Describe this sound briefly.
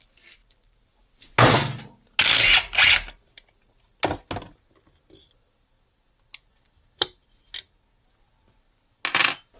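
Metal engine parts and tools being handled on a metal workbench.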